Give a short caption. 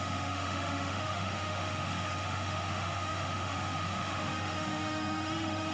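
JCB 205 tracked excavator's diesel engine running steadily with a constant hydraulic whine as it digs and swings bucket-loads of soil into a tipper truck.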